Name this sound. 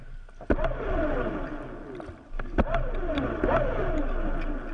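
scuba bubbles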